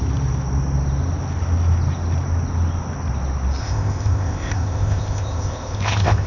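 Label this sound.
fish splash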